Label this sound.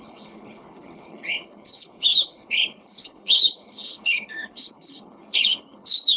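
thrush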